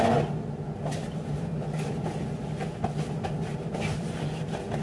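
A sheet of paper towel pulled and torn off the roll with a short rustle, followed by faint rustling of the paper over a low steady hum.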